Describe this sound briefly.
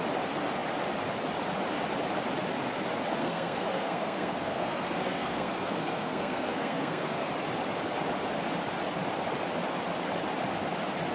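Shallow mountain stream rushing steadily over bare rock slabs.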